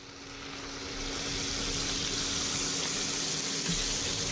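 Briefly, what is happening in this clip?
Bacon-wrapped eye fillet steaks sizzling in butter in a hot frying pan, a steady hiss with a low hum underneath.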